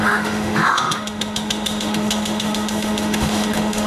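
Six-week-old pit bull puppies growling twice in short bursts as they tug at a toy, then a fast, even run of sharp clicks, about six a second, over a steady low hum.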